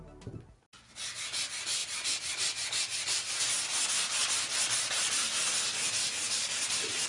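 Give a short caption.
A rusty steel rod being sanded by hand, with fast, steady back-and-forth rubbing strokes that scrape the rust off.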